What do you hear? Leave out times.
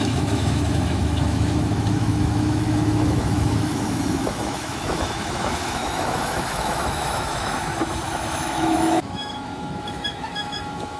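Claas Jaguar 960 forage harvester and John Deere tractor running steadily together while chopping maize, with a constant droning hum and rough wind noise on the microphone.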